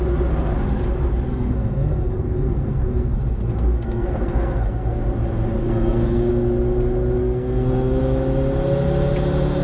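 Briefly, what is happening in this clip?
Mercedes-AMG A 45's turbocharged 2.0-litre four-cylinder running hard at high track speed, heard from inside the cabin over steady tyre and wind noise. The engine note rises in long pulls and breaks off at gear changes as the car shifts down from sixth to fourth.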